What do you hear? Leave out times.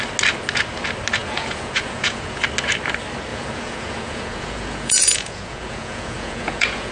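Light clicks and clinks of a plastic sanding backing pad and its metal shank being handled and fitted together by hand.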